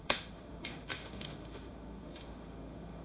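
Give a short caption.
Rubber dam punch clicking as holes are punched through a rubber dam sheet: about six sharp clicks at uneven gaps, the loudest.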